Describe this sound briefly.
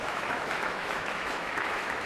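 Audience applauding steadily for a graduate.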